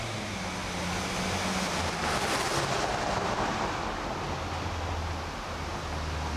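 Street traffic: a vehicle passing, with a swell of tyre and road noise about two to three seconds in, over a low engine hum.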